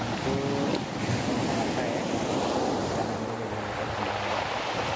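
Surf breaking and washing on a stony beach, a steady rush, with wind blowing over the microphone.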